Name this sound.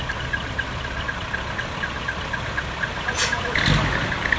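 truck engine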